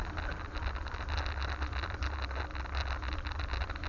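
Wind buffeting the microphone of a camera on a moving bicycle, with a steady run of small rattles and ticks as the bike rolls over brick paving.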